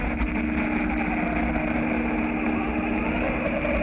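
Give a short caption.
Radio-controlled buggy running over gravel and grass, heard from a camera mounted on it: a steady motor hum with a whine that rises and falls in pitch, over a rumble of tyres and wind.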